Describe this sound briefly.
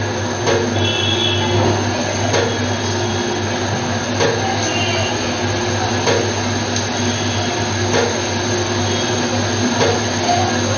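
Pieces of peanut-studded maida dough deep-frying in hot oil in a pan: a steady sizzling and bubbling.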